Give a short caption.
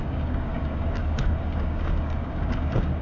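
Steady low rumble of wind on the microphone and wheels rolling over a paved path while riding, with a faint steady whine and scattered light clicks and rattles.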